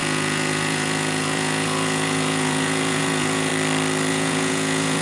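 Triton T20 20 V cordless impact driver driving a long screw into a block of lime wood, its hammer mechanism rattling out rapid impacts under load in one steady, unbroken run at an even pitch.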